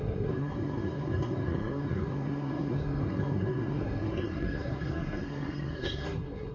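Door-closing warning tone of an Alstom MP05 metro train at a platform: a steady high tone held for about six seconds over the train's low equipment hum, stopping as the doors slide shut with a knock near the end.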